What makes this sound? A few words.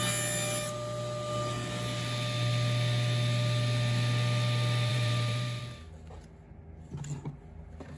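table saw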